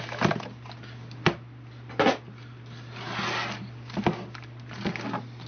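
Cardboard retail box for a wet palette being opened and unpacked by hand, its contents slid out and set down on a cutting mat: about five sharp taps and knocks, with a longer scraping slide near the middle. A steady low hum runs under it.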